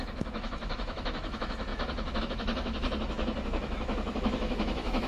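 Stanier Black Five steam locomotive approaching with its train, the running sound building steadily louder; its whistle starts to blow near the end.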